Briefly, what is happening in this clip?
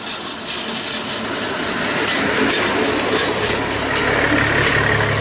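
DB Class 670 double-deck diesel railcar passing close by, the rattle of its wheels on the track growing louder as it approaches.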